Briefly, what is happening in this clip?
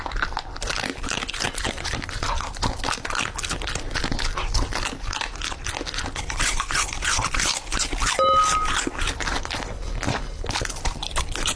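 Golden retriever crunching and chewing hand-fed food, closely miked: a dense, unbroken run of bites and crunches as it works through a hard dried chew stick.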